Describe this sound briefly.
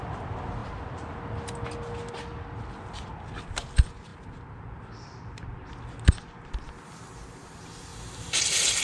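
Air and coolant hissing and spitting out of an opened intercooler bleed screw on an Audi supercharged 3.0T V6 as the cooling system is pressurised.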